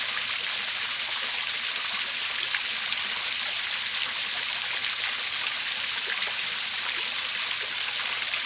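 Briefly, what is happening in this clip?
Garden koi pond waterfall: a steady rush and splash of water pouring into the pond.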